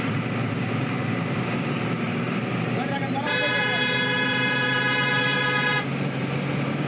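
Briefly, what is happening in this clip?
Bus engine droning steadily at speed, with loud horn blasts.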